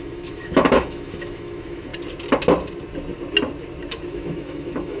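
Small hard parts clicking and knocking as a camera gimbal is handled and fitted onto a quadcopter frame: a pair of knocks about a second in, another pair past halfway and a lighter click after, over a faint steady hum.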